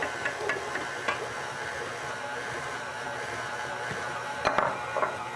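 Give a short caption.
KitchenAid Artisan stand mixer running on low with its flat beater, a steady motor whine with light rattling and ticking as flour is gradually worked into the batter to form cookie dough.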